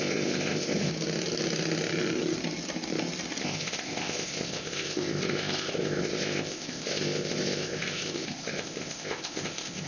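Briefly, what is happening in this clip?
Electric hand mixer running steadily, its beaters whisking eggs as powdered sugar is added.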